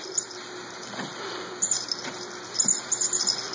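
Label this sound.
bell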